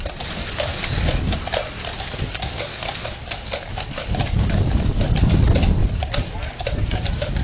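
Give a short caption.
Team of Percheron draft horses clip-clopping on pavement as they pull a horse-drawn steam fire engine, a steady patter of hoof clicks throughout.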